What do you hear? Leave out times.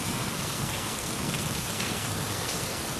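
Rain falling steadily.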